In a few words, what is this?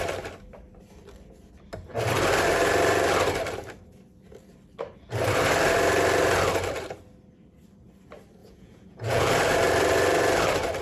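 serger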